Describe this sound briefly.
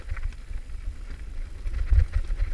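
Mountain bike riding fast down a rough dirt singletrail: a constant low rumble of wind and vibration, with irregular clattering and knocks from the bike over roots and stones.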